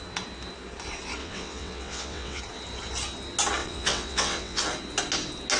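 A cooking utensil knocking and scraping against a frying pan as garlic is stirred into melting butter, a quick run of short strokes starting about three and a half seconds in. Before that only a faint steady background with a thin high whine.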